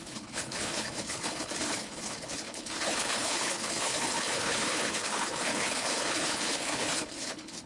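A plastic bag rustling and crinkling as it is handled, a dense crackle that eases off about seven seconds in.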